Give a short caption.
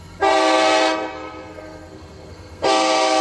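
Air horn of an EMD GP16 diesel locomotive sounding the grade-crossing signal.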